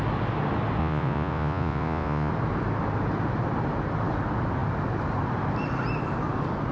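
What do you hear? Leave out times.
The GE90 turbofan engines of a Boeing 777-300ER give a steady low rumble as the airliner passes overhead.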